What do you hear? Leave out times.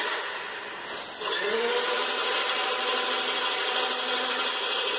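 Cetec SM10 airless paint sprayer's 750 W electric pump motor running steadily with a steady hum, with the spray gun hissing.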